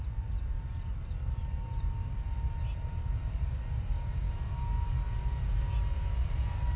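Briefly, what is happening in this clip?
Distant Boeing 777-200's GE90 engines spooling up for the takeoff roll.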